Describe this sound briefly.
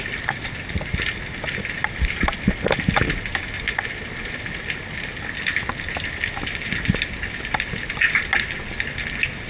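Underwater sound picked up by a GoPro in its housing: a steady hiss with scattered sharp clicks and knocks.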